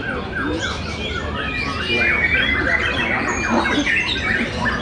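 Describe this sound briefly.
Young white-rumped shamas (murai batu) singing. Several birds' songs overlap in a dense, unbroken stream of quick varied whistles and chattering phrases.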